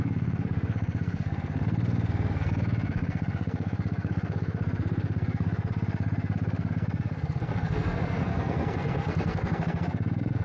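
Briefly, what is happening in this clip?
Single-cylinder Royal Enfield motorcycle engine thumping steadily under way, heard from the rider's seat.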